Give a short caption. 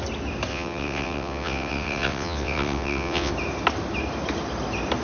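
Outdoor ambience of birds chirping.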